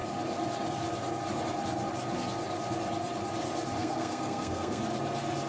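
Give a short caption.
Spiral dough mixer running steadily, its motor giving a constant hum and whine while the spiral hook churns a soft, wet, 70%-hydration pizza dough around the steel bowl. The dough is still being kneaded up to strength.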